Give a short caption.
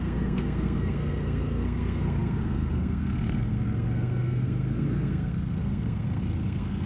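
Quad bike (ATV) engine running steadily while riding along a dirt trail, its low engine note rising and falling a little with the throttle.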